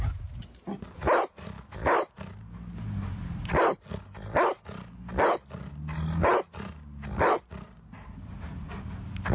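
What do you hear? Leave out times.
Several dogs barking in turn.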